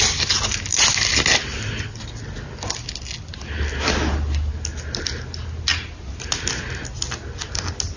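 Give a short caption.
A thin sheet of cured resin being peeled and cracked off the top of a silicone dice mould: irregular sharp crackles and crunches.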